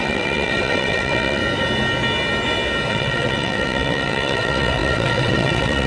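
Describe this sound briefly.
Metra push-pull commuter train passing a grade crossing, its bilevel coaches rolling by with steady wheel-on-rail rumble.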